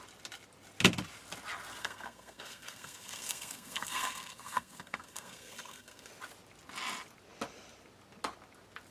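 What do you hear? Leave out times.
Plastic deco mesh rustling and crinkling in irregular bursts as hands push and fluff it on a wreath.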